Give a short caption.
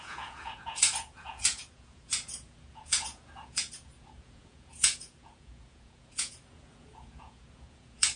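Nail clippers cutting a small dog's toenails: sharp snipping clicks at irregular intervals, some in quick pairs.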